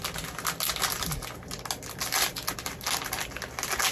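Plastic snack wrapper crinkling and crackling in quick, irregular clicks as it is handled and worked open by hand.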